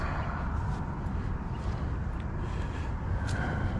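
Steady wind rumble buffeting the microphone, with a few faint rustles and clicks of handling.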